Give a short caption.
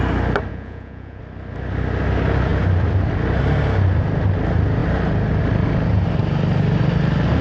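Small motorcycle engine running steadily with wind and road noise while riding in traffic.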